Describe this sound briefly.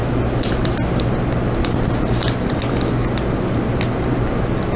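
Scattered small clicks and ticks from fingers handling and pressing pieces of polymer clay on crinkly patty paper, over a low steady hum.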